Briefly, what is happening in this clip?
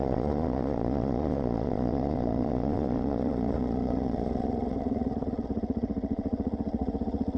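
Suzuki DR-Z400S single-cylinder four-stroke engine running steadily under way.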